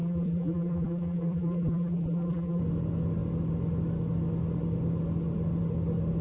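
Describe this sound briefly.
Boeing 777-200ER jet engines at climb power, heard from inside the cabin over the wing: a loud, steady drone with a strong low hum.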